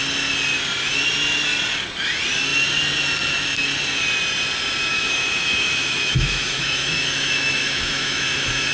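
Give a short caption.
Radio-controlled model helicopter's motor and rotor running with a steady high-pitched whine.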